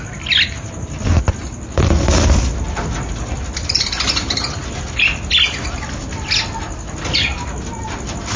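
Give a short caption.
A flock of budgerigars chirping and chattering: short, high chirps coming in quick clusters throughout.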